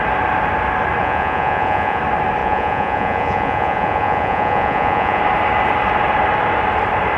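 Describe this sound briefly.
Ilyushin Il-76TD-90 jet's four turbofan engines running steadily: an even rush of jet noise with a constant whine over it.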